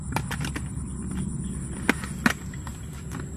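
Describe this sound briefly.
Plastic bottle trap handled and pressed into shallow muddy water: a few sharp clicks and knocks of the plastic over a steady low rumble, with a faint high whine throughout.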